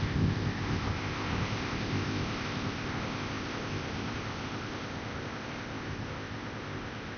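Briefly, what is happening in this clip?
Surf breaking and washing up a sandy beach in a steady roar of waves, with wind buffeting the microphone.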